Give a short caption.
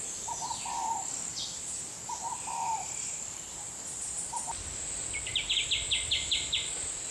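Outdoor ambience of a steady high insect drone with birds calling.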